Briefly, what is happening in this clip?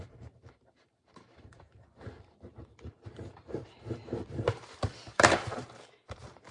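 A burnishing tool rubbing and pressing paper down into the spine of a handmade book, with the book knocked and shifted on a tabletop: irregular thunks mixed with short scraping rubs.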